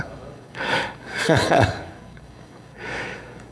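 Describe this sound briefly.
A man laughing close to the microphone.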